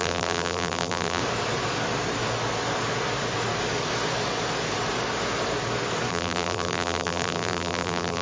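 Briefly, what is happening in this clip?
Lelo BBDD brush sanding machine running: its motors and spinning abrasive brush rollers and disc brush give a loud, steady, unbroken mechanical noise.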